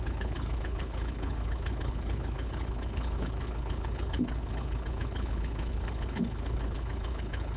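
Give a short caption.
Case 580D backhoe's four-cylinder diesel engine idling steadily while split firewood is tossed into its steel loader bucket, the pieces landing with a few short wooden clunks.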